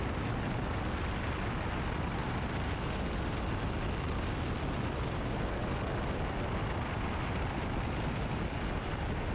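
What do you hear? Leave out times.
Helicopter engine and rotor running steadily while hovering, loud and unbroken, heard from the open cabin door.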